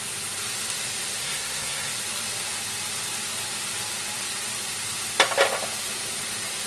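Chopped red amaranth leaves (lal shak) sizzling steadily as they fry in mustard oil in a kadai. A brief clink about five and a half seconds in.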